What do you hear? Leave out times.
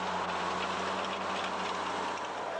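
Large diesel tractor engine running steadily.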